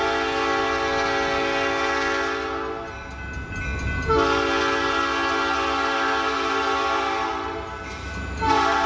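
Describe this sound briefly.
A grade-crossing bell rings steadily over the low rumble of an approaching EMD GP40-2 diesel locomotive.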